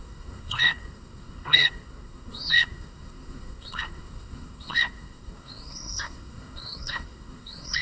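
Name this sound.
bird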